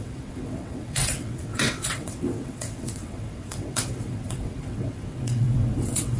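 Small craft scissors snipping foam tape strips on card: a run of faint, sharp clicks, with two louder snips about one and one and a half seconds in. A low hum comes in near the end.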